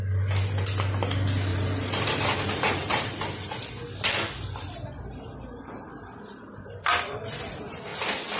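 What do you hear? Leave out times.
A chicken, vegetable and tomato-sauce mixture sizzles in a frying pan as pineapple chunks are tipped in and stirred with a wooden spatula.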